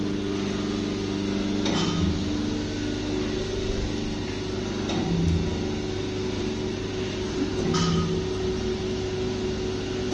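Electric dough ball cutting machine, a 0.5 HP motor driving a gearbox, running with a steady hum, with a short low knock that repeats about every three seconds as it cycles.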